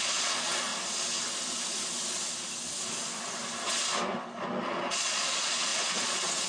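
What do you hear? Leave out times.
Oxy-acetylene cutting torch hissing steadily.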